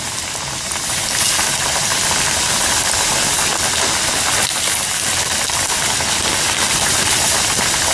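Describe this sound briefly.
Steelhead trout pieces deep-frying in hot oil in a skillet: a steady sizzle and bubbling, with scattered small pops and a couple of louder spits.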